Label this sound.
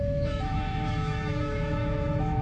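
level crossing alarm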